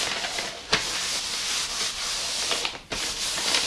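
Paper towel wiping over a goatskin banjo head to rub off freshly applied stain: a steady rubbing hiss, broken by short pauses about a second in and about three seconds in.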